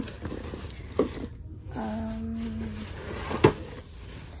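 A woman's drawn-out, flat "mmm" of about a second midway, over rustling and handling of items, with two sharp taps, the second one the loudest.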